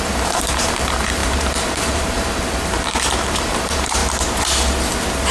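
A small cardboard box being handled and worked open by fingers: scattered light clicks and taps, with a few sharper ones about three and a half to four and a half seconds in.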